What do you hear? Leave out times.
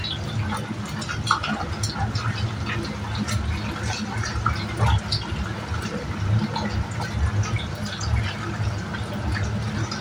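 Sliced potatoes sizzling in hot oil in a wok as they are tipped in from a plastic bowl: a steady hiss full of small crackles, with a few louder sharp pops.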